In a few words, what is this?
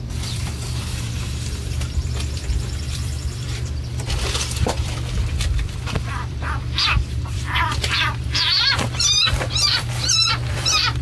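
bird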